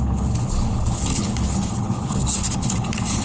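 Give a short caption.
A sheet of origami paper being folded by hand, with faint rustling and many short crisp crackles and scrapes as creases are pressed, over a low steady hum.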